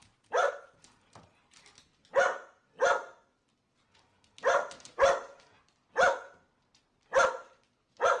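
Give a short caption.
A dog barking repeatedly during rough play with other dogs.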